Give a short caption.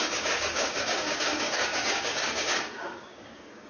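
A whole guava grated on a handheld metal grater.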